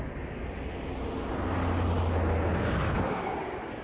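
A road vehicle passing close by: a broad engine and tyre noise with a low rumble underneath, swelling to its loudest about three seconds in and then fading away.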